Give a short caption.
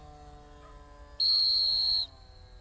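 Dog training whistle blown in steady, high single-pitch blasts.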